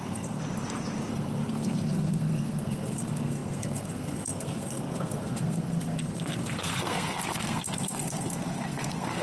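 Dog splashing and running through shallow water near the end, a rising rush of water noise with scattered clicks. Before that, only a faint low steady hum with an occasional click.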